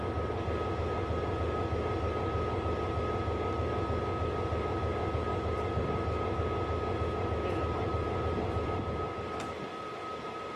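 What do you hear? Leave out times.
Mainline diesel-electric locomotive idling at a standstill, close by, with a steady high-pitched whine over the engine drone.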